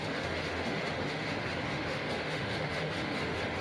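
Steady, low background noise with a faint hum and no distinct events: room tone.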